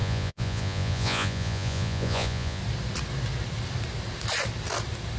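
Masking tape being pulled off the roll and stuck down, a handful of short zipping rips. The loudest two come close together about four and a half seconds in.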